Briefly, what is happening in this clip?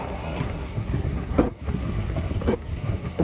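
Passenger train running, heard from aboard beside an open window or door: a steady rumble and wind with the clack of wheels over rail joints.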